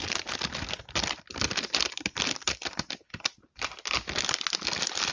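Packet of muffin mix crinkling as it is tipped and squeezed to empty the dry mix into a bowl, in irregular bursts with a brief pause a little past halfway.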